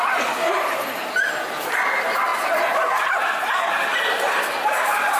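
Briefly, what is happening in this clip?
Dogs barking and yipping again and again over a constant murmur of people talking in a crowded show hall.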